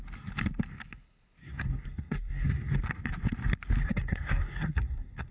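Irregular clattering knocks and scuffs of snowboard gear being handled in the snow, close to a helmet-mounted camera, over low wind buffeting on the microphone. The knocks thin out near the end.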